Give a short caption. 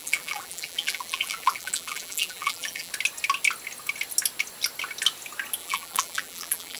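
Water dripping and trickling into a basement sump pit.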